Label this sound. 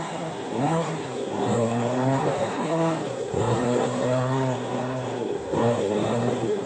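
chainsaw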